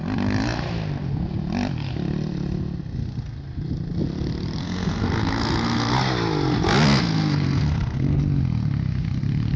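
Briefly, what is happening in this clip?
Motocross dirt bike engines revving up and down as riders lap the track, the pitch rising and falling with each throttle change, and growing louder several times as bikes come close.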